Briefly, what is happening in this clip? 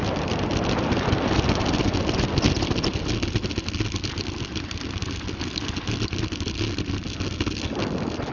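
Mountain bike descending a dirt trail: steady rumble of tyres rolling over the ground and rush of wind, with no speech.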